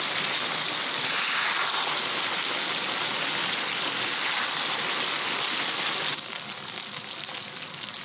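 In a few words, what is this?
frying food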